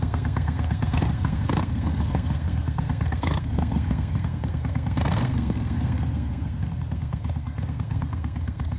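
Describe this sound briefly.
Harley-Davidson Forty-Eight's 1200 cc air-cooled V-twin running at idle, loud and steady with a fast even throb, through Vance & Hines Shortshots pipes fitted with glass-wool-packed Quiet Baffle inserts.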